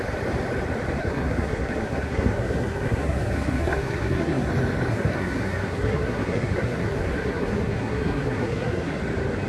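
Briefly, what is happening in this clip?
Steady city street noise.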